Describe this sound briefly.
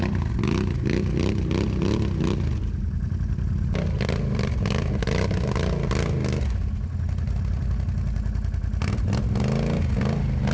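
Off-road ATV engines revving up and down, with clattering, as the quads work through bog mud after getting stuck.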